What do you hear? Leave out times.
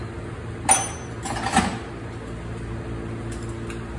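Small metal parts and a hand tool being handled.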